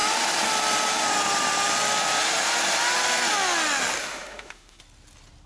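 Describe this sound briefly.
Portland 14-inch 9-amp electric chainsaw cutting into a thick branch in three runs.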